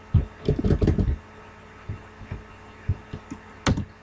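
Computer keyboard keystrokes: a quick cluster of dull thuds in the first second and a half, then a few light ticks and one sharp click near the end, over a faint steady hum.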